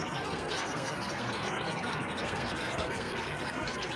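Heavy rain mixed with hail pouring onto paved ground: a dense, steady hiss.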